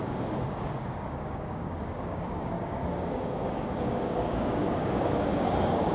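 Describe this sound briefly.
Big rigs passing on the highway.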